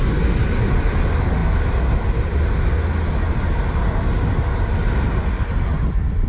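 Class 350 Desiro electric multiple unit passing close by at speed: steady wheel-on-rail noise and rushing air that fade away near the end as the train clears.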